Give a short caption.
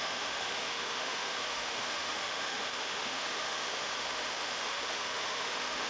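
Kubota ER470 combine harvester running close by as it works.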